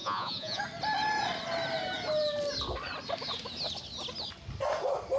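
Chicks peeping over and over in high, thin chirps while chickens forage. A rooster crows once, from about half a second in to about two and a half seconds in, and there is a short louder rough call near the end.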